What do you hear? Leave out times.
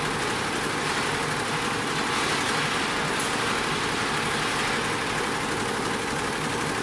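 A Butterfly 10-head, 9-needle embroidery machine running steadily at 750 rpm, its needle heads stitching together.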